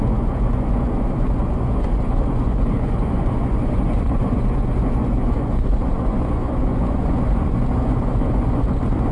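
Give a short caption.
Steady low road and engine rumble inside a car cruising on a wet, slushy highway, picked up by a dashcam.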